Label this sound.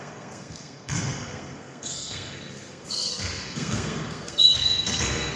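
volleyball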